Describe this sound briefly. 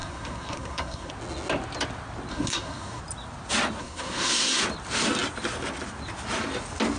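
Sharp clicks and knocks of hands and a key working at a Toyota sedan's closed trunk lid and latch.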